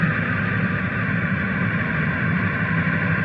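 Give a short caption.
Honda Africa Twin motorcycle's parallel-twin engine running under way.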